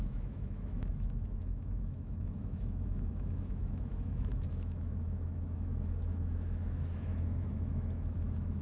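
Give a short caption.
Steady low rumble of a car driving, engine and road noise heard from inside the cabin.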